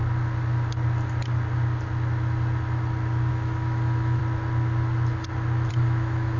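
Steady low electrical hum and hiss from the recording setup, with a handful of faint, scattered computer mouse clicks.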